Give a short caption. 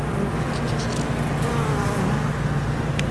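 Honeybees buzzing in a steady low hum.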